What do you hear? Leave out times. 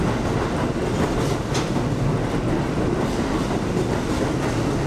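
Budd R32 subway train passing through the station: a steady rumble of wheels on rail, with runs of sharp clicks as the wheels cross rail joints.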